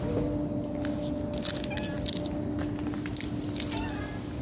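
A cat giving a few short, faint chirping meows, with several sharp clicks or crunches in between.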